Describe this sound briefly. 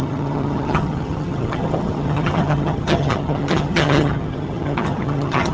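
Hydraulic excavator's diesel engine running steadily under load, with repeated knocks and scrapes as the steel bucket digs into sand and rocks.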